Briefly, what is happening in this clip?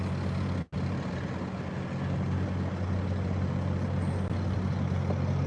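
Heavy vehicle engine idling, a steady low hum over street background noise.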